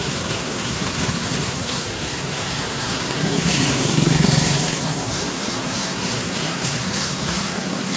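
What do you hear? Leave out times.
Street ambience: vehicles passing on the road, swelling and fading several times, with people talking in the background.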